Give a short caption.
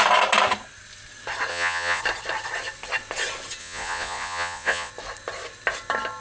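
A wooden spoon stirring flour into melted butter in a non-stick saucepan, scraping and knocking against the pan as a roux is worked together.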